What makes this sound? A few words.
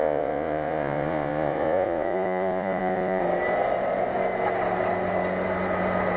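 motor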